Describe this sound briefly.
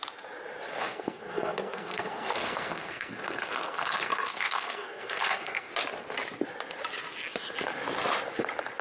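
Scrambling over granite.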